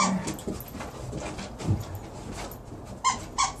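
Dog playing tug-of-war on a rope toy, with short sharp sounds about a fifth of a second in and twice in quick succession near the end.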